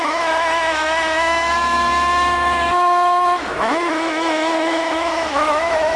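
Small nitro (glow-fuel) engine of a CEN Racing GST RC monster truck running at high revs. About three seconds in, the pitch dips sharply and climbs back as the throttle is let off and opened again. Near the end the pitch wavers up and down.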